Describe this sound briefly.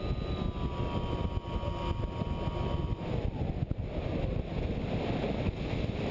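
RC plane's motor and propeller whining at steady throttle, heard from the onboard camera over a constant rush of wind.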